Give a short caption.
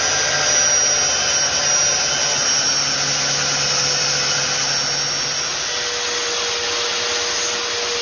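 Bench belt sander running steadily while a knife's wooden handle is ground against the belt.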